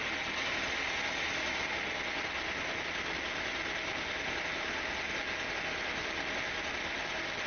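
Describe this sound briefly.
Band sawmill running, a steady mechanical noise from the motor and blade.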